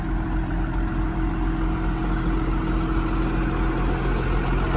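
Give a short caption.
Heavy farm engines running steadily at a silage pit.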